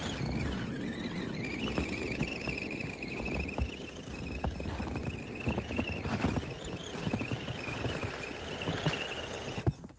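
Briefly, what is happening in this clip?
RC scale crawler (a TRX4-style Land Rover Defender 110) driving through deep snow: its electric motor and gears whine, the pitch rising and falling with the throttle, over the crunch of the tyres in snow.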